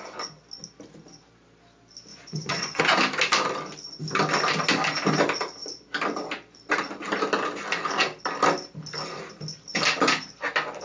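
A kitten's paws and claws scrabbling and skidding on the hard surface of an empty bathtub in quick irregular bursts, starting about two and a half seconds in.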